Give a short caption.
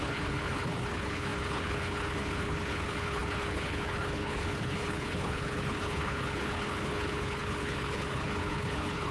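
RA2 diesel railbus heard from inside the passenger saloon while running at speed: a steady diesel drone with a strong low hum and a few held tones, over the even running noise of the train.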